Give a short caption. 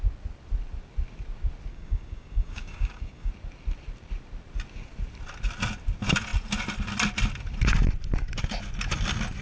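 Knocks, scrapes and splashes from a caught rainbow trout being handled in a plastic bucket of water, with the line and metal spinner lure clinking.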